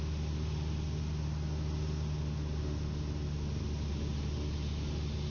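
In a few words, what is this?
airplane engine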